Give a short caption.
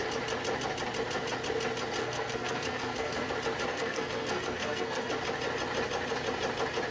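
Milling machine spindle turning a 14-inch PCD flycutter at about 600 RPM, taking a light facing cut across an aluminum Subaru engine block deck: a loud, steady machine drone with a fast regular texture, over the steady hum of the rotary phase converter that powers the mill.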